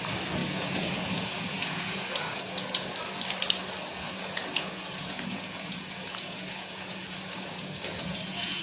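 A spinach veggie puri deep-frying in hot oil in a kadhai: a steady sizzle scattered with many small crackles and pops.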